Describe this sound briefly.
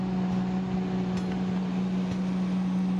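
Ditch Witch SK900 mini skid steer's engine running at a steady speed while the machine tracks and digs.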